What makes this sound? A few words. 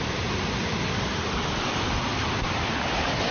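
creek water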